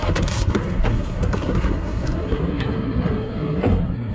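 Jeep SUV rolling along a bumpy dirt track, a steady low rumble with light rattles and clicks from the body. A single loud thump comes just before the end.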